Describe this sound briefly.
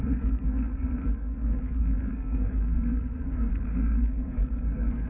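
Steady rush of wind buffeting a handlebar-mounted action camera's microphone on a moving road bike, a loud low rumble mixed with tyre noise from the road.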